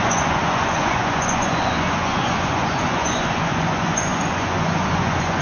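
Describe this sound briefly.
Winter dawn chorus.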